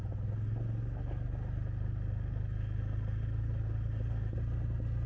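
Quad (ATV) engine running steadily under way, a constant low drone with no break.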